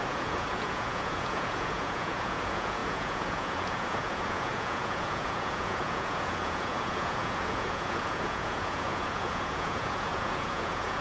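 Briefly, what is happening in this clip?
Steady, even rushing noise that does not change, the masking track of a subliminal audio.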